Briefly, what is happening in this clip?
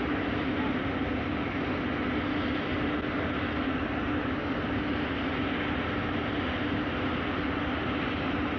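Steady drone of aircraft on an airport apron.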